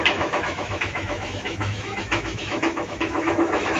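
Chalk on a blackboard: a quick, faint run of short scratches and taps as lines are drawn.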